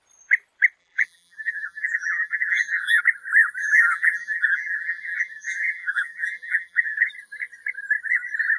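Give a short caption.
European bee-eater calling.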